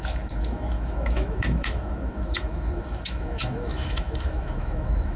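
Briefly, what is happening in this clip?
Scattered light clicks and ticks of small repair tools and parts on an opened smartphone.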